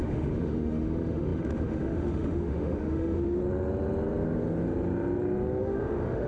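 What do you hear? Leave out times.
Motorcycle engine accelerating.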